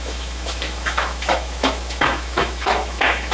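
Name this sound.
footsteps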